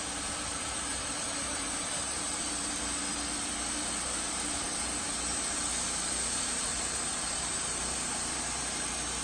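Wood-Mizer LT35 hydraulic portable sawmill sawing a log: the engine runs steadily under load while the band blade cuts and sawdust blows out of the discharge chute.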